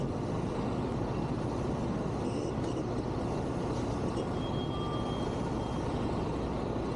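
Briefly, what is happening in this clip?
Semi truck's diesel engine running steadily at low speed while the truck reverses slowly.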